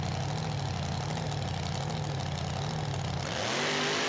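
Mega mud truck's supercharged, alcohol-injected 509 cubic inch big-block Chevy V8 idling with an uneven beat, then revving hard about three and a half seconds in as the truck spins its tires in the dirt, easing off briefly near the end.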